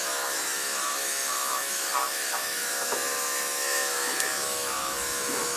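Corded electric dog clippers running with a steady buzz as the blade shaves down a cocker spaniel's coat.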